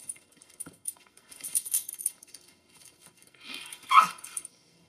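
Yorkshire terrier giving one short, sharp bark about three and a half seconds in, dropping in pitch, with a light scratchy rattling as it jumps about before it and a brief small yip at the end.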